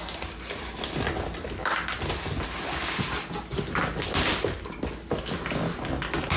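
Cardboard box flaps being pulled open and folded back by hand, with rustling and three short sharp cardboard knocks or scrapes: about one and a half seconds in, midway, and near the end.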